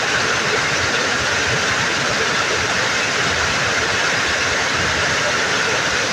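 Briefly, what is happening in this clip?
Small waterfall pouring steadily over a rock ledge and splashing into a pool below.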